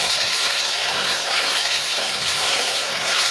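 Pressure-cooked mutton pieces sizzling steadily in hot oil in a kadai, a loud even frying hiss.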